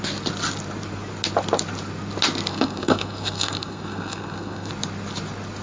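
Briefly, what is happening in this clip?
Washi tape being peeled and torn and paper pieces handled: scattered small crinkles, ticks and tearing sounds.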